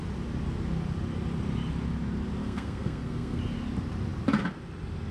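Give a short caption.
Street traffic: engines of passing cars and motor scooters making a steady low rumble.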